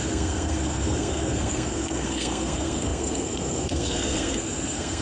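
Ambient outdoor sound: a steady high-pitched insect drone over a low rumble, with a few faint clicks, the sharpest about four seconds in.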